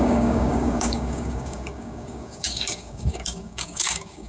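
Small plastic clicks and snaps from wiring-loom connectors being unclipped and pulled off the shift solenoids of an automatic transmission's valve body. There is a single click about half a second in, then a scattered run of sharp clicks; the loudest is about three and a half seconds in.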